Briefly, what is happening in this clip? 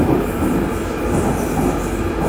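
London Underground Northern Line train (1995 Stock) running at speed through a deep-level tunnel, heard from inside the carriage.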